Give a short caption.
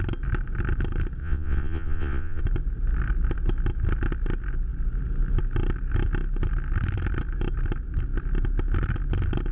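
All-terrain vehicle engine running steadily as it is driven through a water-filled trail, with many short knocks and splashes from the rough, wet ground.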